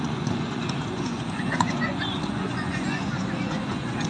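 Open-air training ground with distant voices over a steady low rumble, and a few sharp taps of footballs being kicked by players dribbling. The loudest tap comes a little under two seconds in.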